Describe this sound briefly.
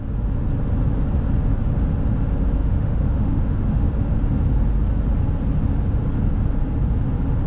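Steady low rumble of road and engine noise from a vehicle cruising along a highway, with no distinct events.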